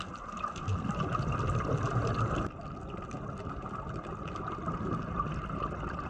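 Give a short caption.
Underwater sound of a scuba dive: muffled rushing water and the gurgle of divers' regulator bubbles, continuous.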